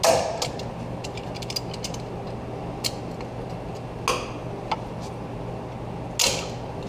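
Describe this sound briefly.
Hand tools clanking against metal while a seized exhaust manifold stud is worked out of a Ford 351 Windsor cylinder head.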